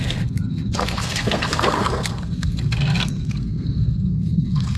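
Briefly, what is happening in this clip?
Hands handling fishing tackle right at the microphone: irregular rustling and small clicks as line and a spinning reel are worked, over a steady low rumble.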